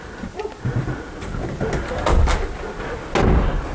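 Interior door being opened by hand, with two loud knocks a little over a second apart and some smaller clicks.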